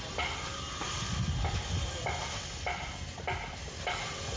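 Footsteps on the weathered wooden deck planks of an old wooden cargo boat: about eight evenly paced steps, a little under two a second, each a short sharp knock. A steady low rumble runs underneath.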